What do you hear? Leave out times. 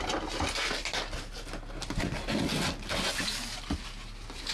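A cardboard shipping box being unpacked: uneven bursts of rustling, crinkling and tearing as the tape and flaps are worked open and the plastic and styrofoam packing inside is handled.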